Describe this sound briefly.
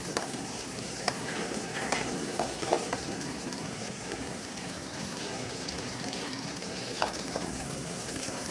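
Corvina fillet frying in foaming butter in a tilted pan, a steady sizzle, with scattered light clicks of the utensil against the pan as the hot butter is basted over the fish.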